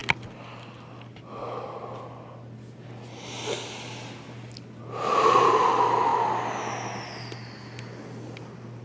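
A person breathing out hard under the strain of a deep assisted stretch: a few short breaths, then one long, loud exhale about five and a half seconds in that trails off. A couple of sharp clicks near the start.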